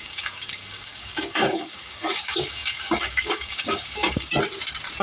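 Chopped onions and green chillies sizzling in hot oil in a wide pan, softening as they fry, with a steel spoon scraping and clicking against the pan as they are stirred.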